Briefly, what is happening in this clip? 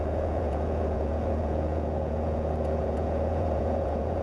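Cessna 172's piston engine and propeller running steadily, heard from inside the cockpit as the plane taxis onto and rolls along the runway.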